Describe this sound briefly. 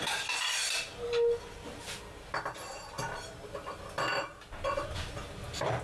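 Eggs and a ceramic bowl being handled and set down on a tiled counter: a series of separate clinks and knocks, one with a short ring.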